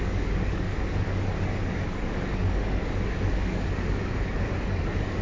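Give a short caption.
Steady hum and rush of air inside a Chinese-made MTR Tuen Ma Line train standing at a platform with its doors open, its ventilation and onboard equipment running.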